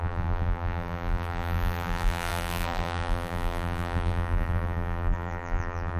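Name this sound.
traffic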